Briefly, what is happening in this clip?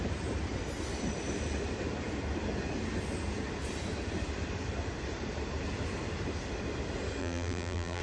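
Freight train's grain hopper wagons rolling past, a steady rumble of wheels on rail with high wheel squeals now and then.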